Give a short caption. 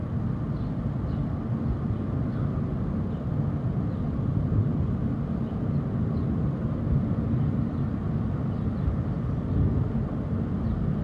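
Wind buffeting a phone microphone over a steady low rumbling drone.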